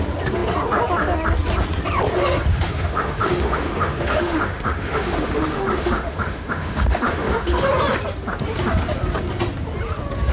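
A flock of desi chickens clucking together as they feed, many short overlapping clucks repeating throughout.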